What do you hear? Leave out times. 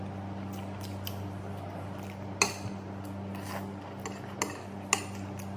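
Eating sounds: a fork or spoon clicking sharply against a dish a handful of times while noodles are eaten, with paper food wrappers being handled, over a steady low hum.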